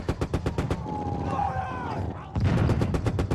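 Rapid machine-gun fire in a war film's soundtrack, about ten shots a second: a burst lasting about a second, then a man's voice, then a second burst starting near three-quarters of the way through.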